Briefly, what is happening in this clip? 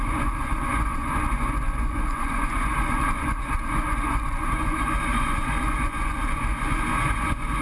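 Steady rush of wind and tyre noise from a road bike descending fast on asphalt, heard through a handlebar-mounted GoPro in its housing.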